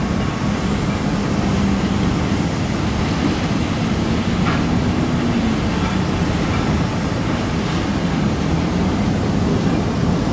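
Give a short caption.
Distant diesel freight locomotives running with a steady low engine drone, under an even rushing noise.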